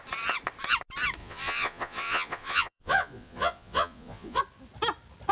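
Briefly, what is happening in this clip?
Animal calls.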